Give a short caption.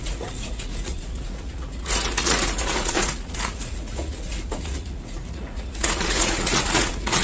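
Plastic sandwich bag crinkling and rustling in stretches as whole garlic cloves are handled and shaken inside it, with a couple of sharp clicks.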